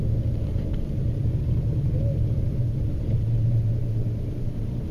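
Boat engine idling, a steady low rumble.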